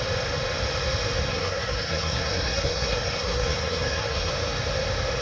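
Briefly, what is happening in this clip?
ÖBB class 1116 Taurus electric locomotive standing with its train, its cooling fans and converters running with a steady hum and whine.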